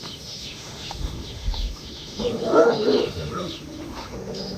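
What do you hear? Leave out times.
Goats bleating.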